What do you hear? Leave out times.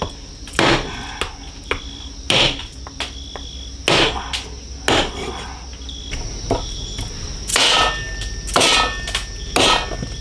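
Heavy cleaver chopping yak ribs, meat and hard bone, on a thick wooden chopping block.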